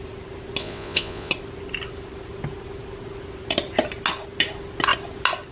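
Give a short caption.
Metal fork scraping and tapping against a glass measuring cup as thick batter is pushed out of it.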